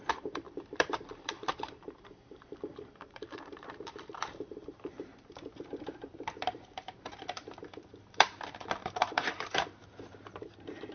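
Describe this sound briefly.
Clear plastic battery-module shell and the sealed lead-acid batteries inside it clicking and creaking as they are pressed and shifted into place by hand.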